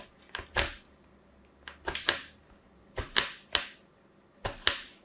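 A piece of dry soap being shaved across the blades of a plastic grater, making about ten crisp, crackly scraping strokes, several in quick pairs.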